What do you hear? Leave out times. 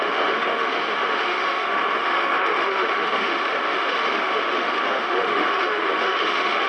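AM radio static from an Eton receiver tuned to 1110 kHz: a steady crackling hiss, with no programme audio coming through.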